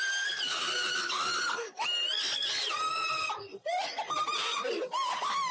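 A high-pitched voice screaming in long, held shrieks that rise and fall in pitch, with short breaks between them.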